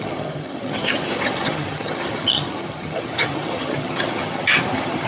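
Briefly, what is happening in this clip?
Clear plastic cling film crinkling and rustling in the hands as it is wrapped around a bar of homemade soap, with scattered light crackles.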